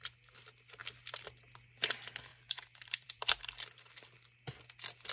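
Plastic shrink-wrap on a small boxed eyeshadow palette being crinkled and torn open by hand: scattered crackles and clicks that come thicker from about one and a half seconds in and again near the end.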